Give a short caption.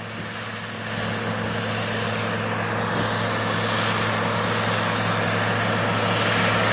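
John Deere 9520 tractor's six-cylinder diesel engine running steadily under heavy load, pulling a tillage implement through soil.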